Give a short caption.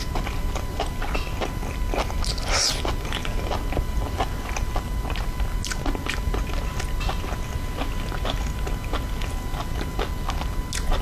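Close-miked eating sounds: biting into and chewing a soft, sauce-coated food, with scattered short clicks and wet smacks, over a faint steady tone.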